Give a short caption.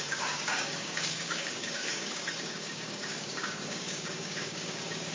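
Hot oil sizzling steadily as a batch of tilapia deep-fries in a frying pan.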